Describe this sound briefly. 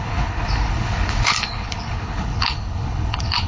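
Sharp metal-on-metal blows driving a steel punch into the eye of a hammer head to knock out the broken wooden handle stub and wedges.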